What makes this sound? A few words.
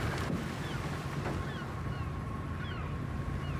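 harpoon cannon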